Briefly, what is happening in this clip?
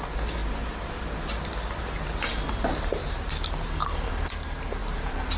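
Close-miked chewing of hand-eaten mouthfuls of rice with curry and spinach saag: wet mouth smacks and sharp clicks scattered throughout, over a steady low rumble.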